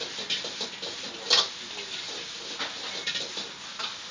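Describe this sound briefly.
Vegetables stir-frying in a hot pan, sizzling, while a metal spatula or ladle scrapes and knocks against the pan.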